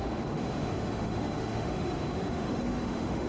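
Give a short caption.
Steady rushing machine noise of an FK/BFS-55/65/55-1400-TS three-layer co-extrusion blown film line running.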